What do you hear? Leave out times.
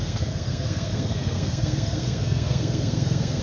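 Steady outdoor background noise with a low rumble and no distinct events, like distant traffic, with faint voices mixed in.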